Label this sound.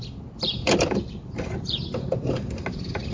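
bird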